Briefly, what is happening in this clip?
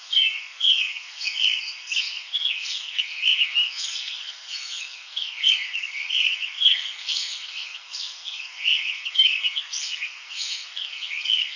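Songbirds chirping outdoors: many short, high calls overlapping in quick, irregular succession, with no speech.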